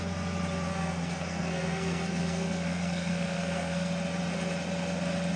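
Cat 242 skid steer's diesel engine running at a steady speed, a constant low hum with a fainter higher whine over it.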